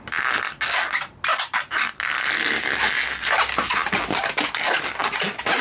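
Latex modelling balloon squeaking and rubbing under the hands as a bubble is squeezed off and twisted: a string of short squeaky rubs, then from about two seconds in a steady run of rubbing squeaks.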